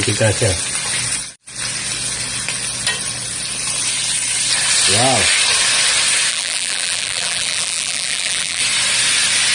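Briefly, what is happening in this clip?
Pork chops frying in hot oil in a cast-iron skillet.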